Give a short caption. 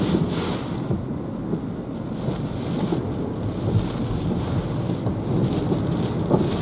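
Heavy typhoon rain and gusting wind beating on a moving car, over a steady low rumble of the car on the flooded road. The hiss of the rain swells and fades in irregular gusts.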